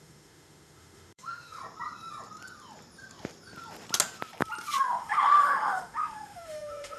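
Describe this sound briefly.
Recorded puppy cries and whimpers played through a phone speaker: many short whines that rise and fall in pitch.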